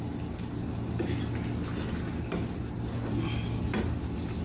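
Metal spoon scooping pork and nopal stew from a frying pan into a ceramic bowl, with about four light clicks of the spoon against the pan over a steady low hum.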